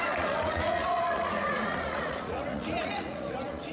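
Spectators cheering and calling out after a wrestling takedown, several voices overlapping, the noise dying down into crowd chatter.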